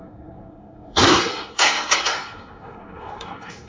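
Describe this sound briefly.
A single shot from a CO2-powered First Strike Compact less-lethal carbine.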